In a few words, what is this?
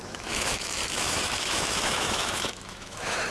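plastic bag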